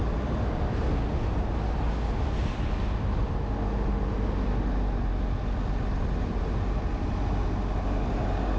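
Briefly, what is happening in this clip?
Jeep Trailhawk driving along at road speed: a steady low rumble of tyre and road noise with the engine's faint hum under it.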